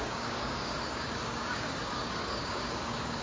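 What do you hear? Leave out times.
Steady city background rumble of distant road traffic, with no distinct events.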